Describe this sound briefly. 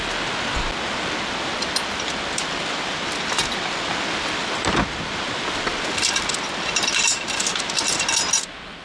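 Metal clinks, knocks and rattles of tools and mount hardware while an engine and transmission are worked into a car's engine bay and lined up with their mounts.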